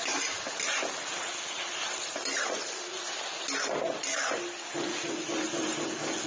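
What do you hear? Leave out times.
Spatula stirring okra and potato pieces in a frying pan (kadai), with irregular scrapes and knocks against the pan over a steady sizzle of frying.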